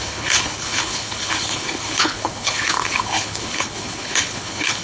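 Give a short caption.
Close-miked biting and chewing of a ball thickly coated in black sesame seeds.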